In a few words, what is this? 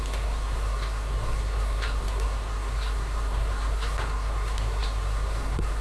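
clock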